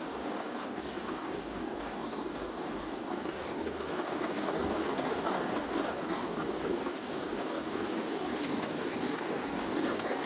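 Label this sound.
toy trucks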